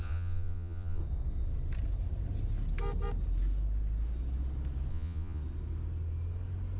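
UAZ Patriot SUV driving, a steady low engine and road rumble, with a short double beep about three seconds in.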